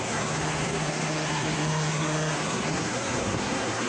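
Belt-driven exhaust fan running, air rushing steadily out through its louvers, with a low hum that fades out about three seconds in.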